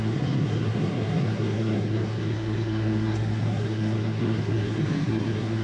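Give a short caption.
Cabin noise inside a Boeing 767-300ER holding on the ground with its engines at idle.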